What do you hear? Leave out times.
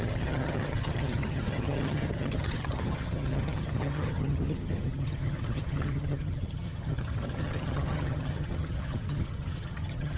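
Wind rushing over the microphone of a mountain bike descending a rough trail at speed, with the rattle of the bike over the ground.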